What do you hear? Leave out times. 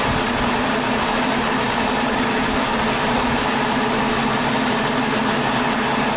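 Homemade metal rotating-flow turbine, built from two stock-pot lids, running on compressed air.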